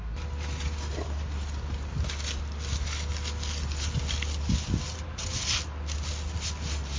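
Outdoor campfire ambience: a steady low rumble with scattered light crackles and rustles, loudest around the middle, as a flatbread is lifted off a cast-iron griddle and handled.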